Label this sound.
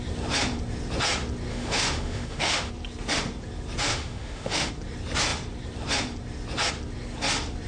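breathing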